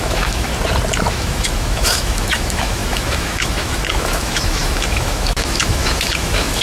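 A man chewing and biting a mouthful of food close to the microphone, with irregular sharp clicks and crunches.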